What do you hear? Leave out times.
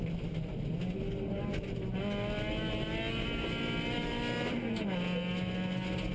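Suzuki Swift rally car's engine heard from inside the cabin, pulling hard at full throttle, its note rising and falling again and again as the car accelerates, shifts gear and lifts for corners.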